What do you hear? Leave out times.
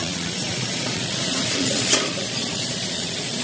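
Steady hiss of workshop background noise, with a few light metal taps and scrapes as a steel rule is laid and slid on a sheet of galvanized steel.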